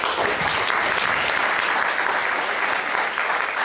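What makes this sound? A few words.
applause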